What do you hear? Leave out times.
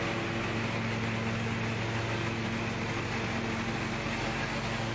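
Hazelnut threshing machine (patoz) running loud and steady.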